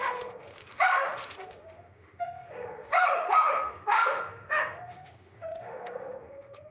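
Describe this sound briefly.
A shelter dog howling and barking in a rapid string of short, loud calls with brief gaps between them, some held at a steady pitch. This is a kennelled dog howling at a visitor's presence, calling for attention.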